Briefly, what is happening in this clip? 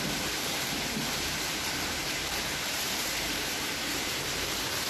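A steady hiss with a few short crackles of newspaper as a lobster is wrapped in sheets of newsprint.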